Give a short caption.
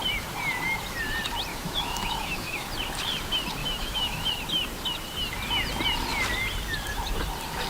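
Several birds calling at once: short chirps and whistles throughout.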